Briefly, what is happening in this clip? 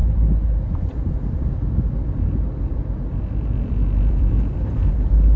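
A car driving on city streets, heard from inside it.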